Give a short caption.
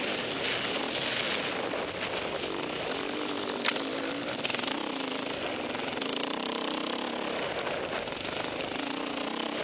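Off-road motorcycle engine revving up and down continuously as it is ridden hard over a dirt track, its pitch climbing and dropping with the throttle and gear changes over a constant rushing noise.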